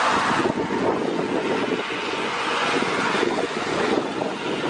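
Boeing 777-300ER's GE90 turbofans at takeoff thrust as the jet climbs away, a loud, rough, steady rumble. Wind buffets the microphone.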